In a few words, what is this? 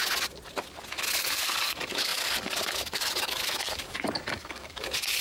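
sandpaper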